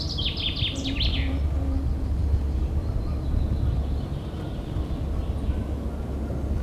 Inishail in Loch Awe, UK - Chapel of St Fyndoca
Alba / Scotland, United Kingdom, 8 May 2022, 12:12